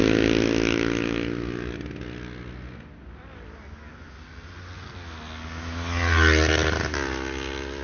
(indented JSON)
{
  "title": "Jacksons Ln, Scarborough, UK - gold cup 2022 ... twins practice ...",
  "date": "2022-09-16 10:59:00",
  "description": "the steve henshaw gold cup 2022 ... twins practice ... dpa 4060s clipped to bag to zoom h5 ...",
  "latitude": "54.27",
  "longitude": "-0.41",
  "altitude": "144",
  "timezone": "Europe/London"
}